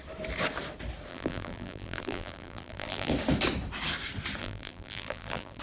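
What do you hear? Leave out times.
Workbook paper pages rustling and flapping as they are turned, with scattered faint knocks and distant faint voices in the background from cats playing and children playing outside.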